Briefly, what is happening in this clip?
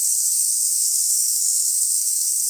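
Summer cicada chorus: a loud, steady, high-pitched hiss that never lets up, with faint voices underneath.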